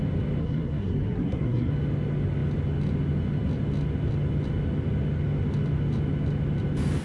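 Boeing 737-800 cabin noise while taxiing to the gate: its CFM56 jet engines idling, a steady low hum under a rush of air, heard from a window seat over the wing. About seven seconds in it cuts off suddenly to a quieter, hissier cabin background.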